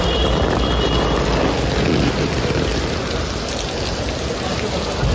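Steady rain falling on wet pavement and shop awnings, with road traffic running alongside and a short louder swell about one and a half seconds in.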